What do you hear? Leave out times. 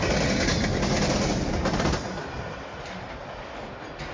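Freight train cars rolling past close by, their steel wheels clacking over the rail joints in a repeating rhythm.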